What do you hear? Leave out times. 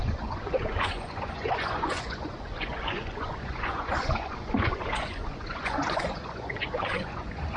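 Kayak paddling: carbon paddle blades dip into the lake water on alternate sides in steady cruising strokes.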